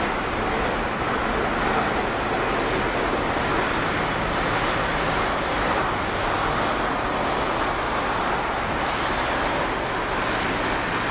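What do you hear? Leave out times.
Jet engines of a Boeing 777 freighter (GE90-110B1 turbofans) running at taxi power.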